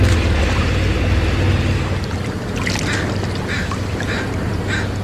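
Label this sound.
passenger train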